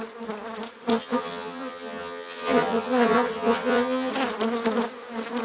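Honeybee colony buzzing around an opened hive: a steady hum that wavers and swells as bees fly close past. A few sharp clicks a little after half a second in come from a metal hive tool prying at a queen excluder glued down with propolis.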